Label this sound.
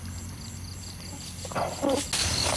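cricket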